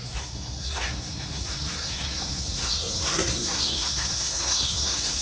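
Steady high chirring of insects, a little louder in the second half, with light footsteps on dry dirt and grass and a few faint knocks.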